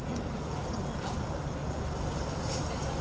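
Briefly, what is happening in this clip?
A steady low rumble with a faint murmur of voices underneath.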